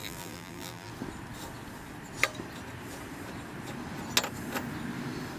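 Spark plug being unscrewed from a 1980s Snapper lawn mower's cylinder head, giving a few small metallic clicks: one about two and a half seconds in, a sharper one about four and a half seconds in and a faint one just after, over a steady low background hum.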